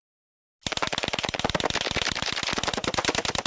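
9mm submachine gun firing one long full-automatic burst, about ten shots a second, starting about a second in and still going at the end.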